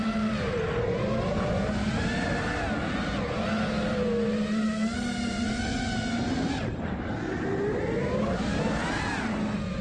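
5-inch freestyle FPV quadcopter's brushless motors and propellers whining, the pitch rising and falling repeatedly with the throttle, over a steady rushing hiss.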